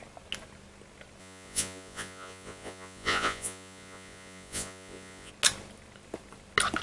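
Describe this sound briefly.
Someone eating a soft buttermilk dessert from a plastic cup with a metal spoon.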